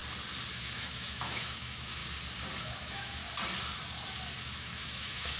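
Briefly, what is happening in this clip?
Chicken in spice paste sizzling in a pan on a gas stove, with a steady hiss.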